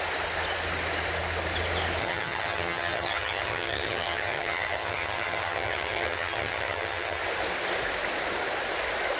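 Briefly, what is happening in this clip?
River water flowing: a steady, even rush of moving water.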